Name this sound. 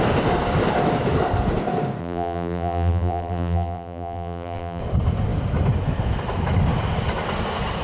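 level crossing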